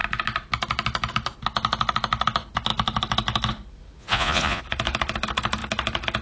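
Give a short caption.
Keychron K14 mechanical keyboard with Gateron Red linear switches being typed on: fast runs of keystrokes in several bursts with short pauses.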